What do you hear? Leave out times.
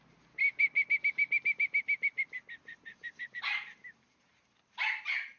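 A bird sings a rapid trill of about fifteen clear notes that slows and fades, after a short run of clicks and a single swooping whistle.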